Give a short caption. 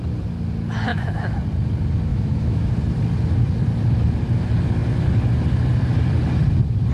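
Car driving down a winding road: a steady low drone of engine and road noise.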